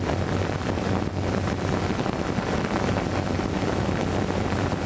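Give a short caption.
Steady, unchanging hum and whir of a camera drone's motors and propellers in flight, mixed with wind noise on the microphone.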